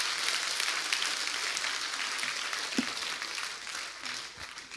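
Audience applause filling a large lecture hall, dying away near the end. A single knock stands out about three seconds in.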